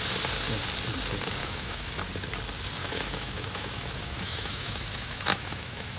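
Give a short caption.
Chunks of coconut-marinated beef sizzling on a hot grill grate.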